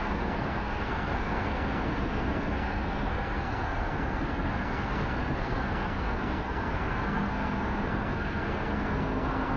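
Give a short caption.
Kawasaki Vulcan S 650's parallel-twin engine running at speed, mostly under loud, steady wind rush on the microphone.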